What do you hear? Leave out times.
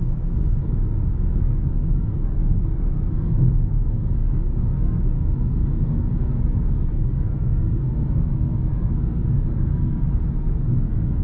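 Steady low rumble of engine, tyre and road noise inside a BMW car's cabin while it cruises at motorway speed.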